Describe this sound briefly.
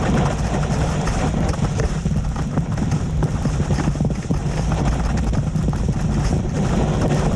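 Skis running over packed snow, picked up through a camera mounted on the ski: a loud, constant scraping rumble with a crackly chatter and wind buffeting the microphone.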